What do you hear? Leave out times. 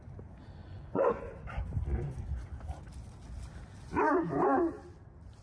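A dog barking.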